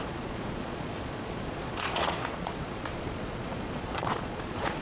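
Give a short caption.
Kittens' claws scratching and scrabbling on a bark-covered branch.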